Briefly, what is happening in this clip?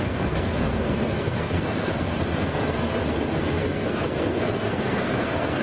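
Freight train of tank cars rolling steadily past: a continuous loud rumble and rattle of steel wheels on the rails.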